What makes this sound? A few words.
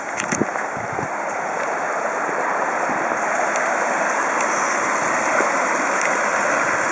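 stream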